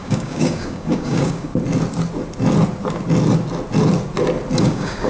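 Metal scraper scraping old traction-mat glue off a jet ski deck in short repeated strokes, about two a second. The glue has been softened by adhesive remover and comes up gummy.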